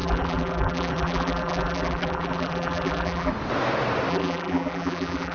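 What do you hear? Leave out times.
Street traffic noise mixed with wind buffeting the microphone.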